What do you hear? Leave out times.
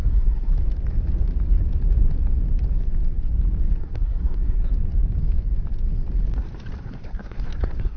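Wind rumbling over the microphone of a bicycle-mounted action camera while riding on a paved road, with faint scattered clicks.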